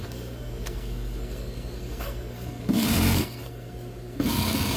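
Industrial lockstitch sewing machine stitching backpack fabric in two short runs, one about three seconds in and another near the end, over a steady low hum.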